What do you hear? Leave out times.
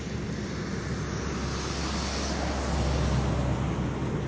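A jet aircraft passes over.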